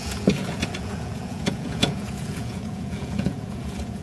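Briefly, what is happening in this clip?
A steady low background hum runs throughout, with a handful of faint, scattered clicks and rustles.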